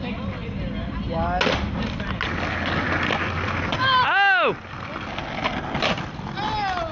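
Skateboard wheels rolling on asphalt, with sharp clacks of the board at about one and a half, two, three and five and a half seconds in. A loud drawn-out shout rises and falls about three and a half seconds in, and a second falling call comes near the end.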